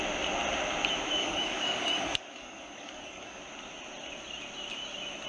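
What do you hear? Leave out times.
Outdoor ambience with a steady high-pitched hum and a fainter on-and-off buzz.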